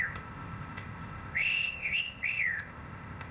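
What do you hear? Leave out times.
A man whistling a tune through pursed lips: a run of short notes that slide up and down, with sharp clicks scattered between them.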